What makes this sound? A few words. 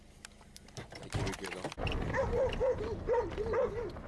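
dog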